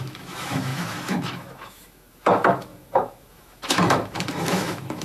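Handling noise of an amber glass Boston round bottle in a plastic label-applicator jig: a soft rustle, then two sharp knocks about two and a half and three seconds in, then a longer rubbing rustle as the bottle is turned in the cradle and the label backing is pulled through.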